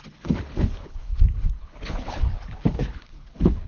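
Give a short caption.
Wind buffeting the microphone in irregular gusts, with choppy water slapping against the hull of a fishing boat.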